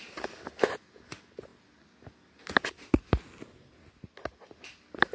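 Irregular taps, knocks and rubbing sounds of handling and movement close to the microphone, with a cluster of louder thumps about two and a half seconds in and another near the end.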